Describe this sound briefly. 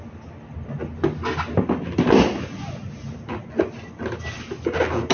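A Kawasaki Versys 650's seat being refitted: scattered handling knocks as it is set onto the frame.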